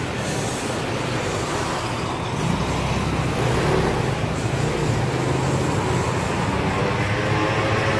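Steady rushing of a portable gas burner's flame, with hot water poured from a kettle into a paper cup near the end.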